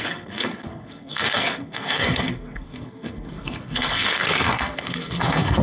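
Paper rustling as pages of a case file are handled and turned close to a microphone. There are short, scratchy rustles, with the loudest and longest one about four seconds in.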